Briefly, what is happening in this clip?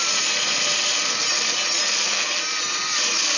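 Angle grinder with a cutting disc slicing through thick steel plate, about 6 to 8 mm, running steadily, its motor whine wavering and dipping in pitch as the disc bites.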